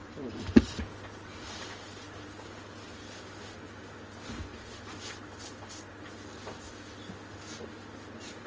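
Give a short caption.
Handling noise of a Fujinon XF 23mm F1.4 R camera lens in gloved hands: scattered small clicks and knocks with soft rubbing as the lens and its rings are handled.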